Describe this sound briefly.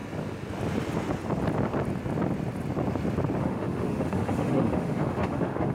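Wind rushing over the microphone of a moving Vespa 300 Sei Giorni scooter, with the scooter's single-cylinder engine running underneath.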